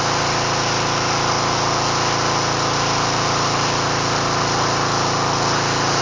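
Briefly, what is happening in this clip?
Gas pressure washer's engine running steadily under the hiss of the high-pressure water jet blasting dirt off concrete.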